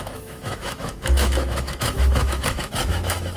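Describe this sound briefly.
A block of Parmesan being grated on a stainless steel box grater: a quick, continuous run of rasping strokes.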